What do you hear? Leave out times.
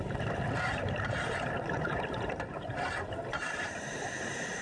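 Heard underwater: a long metal pole scraping and knocking against a submerged steel cage to strip off marine growth, with repeated rough scraping strokes and sharp knocks.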